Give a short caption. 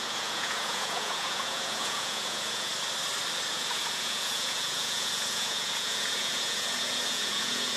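Insects chirring in one continuous high note over a steady outdoor hiss.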